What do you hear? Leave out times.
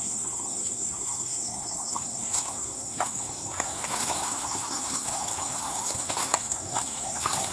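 Water splashing and dripping as a mosquito-net and bamboo fish trap is lifted out of a shallow canal. Underneath is a steady, high-pitched drone of insects. Later on there is a single sharp knock.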